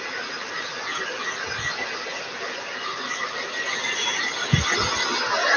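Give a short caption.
Handheld hair dryer running steadily over a raccoon pelt, a steady rush of air with a faint high whine.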